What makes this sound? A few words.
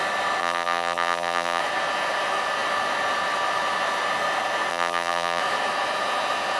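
heat gun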